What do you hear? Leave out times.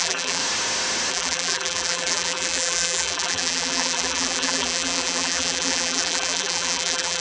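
CNC router spindle running while its cutter mills a 2 mm aluminium composite (Dibond) panel: a steady high whine and hiss.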